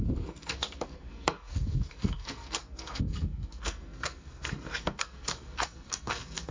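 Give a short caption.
Hands pressing and squishing clear blue slime: many sharp sticky clicks and pops with a few dull thuds of the presses.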